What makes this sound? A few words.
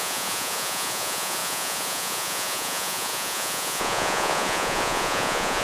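stream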